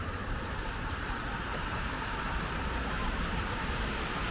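Street traffic on rain-wet roads: a steady hiss of tyres on wet pavement over a low rumble, with the hiss swelling near the end as a vehicle comes closer.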